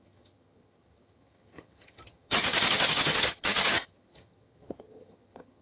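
Bristle brush scrubbing a phone's speaker grille, a loud rapid scratching rattle that lasts about a second and a half with a short break near the end, with fainter brush scrapes before and after.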